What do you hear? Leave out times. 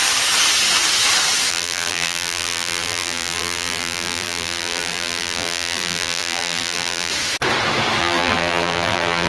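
N-gauge model Shinkansen trains running on the layout track: a steady rushing whir of wheels on rail and small motors.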